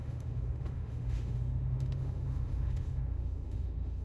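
Low, steady vehicle rumble heard from inside a car's cabin while driving slowly, with a steady low engine hum that drops away about three seconds in.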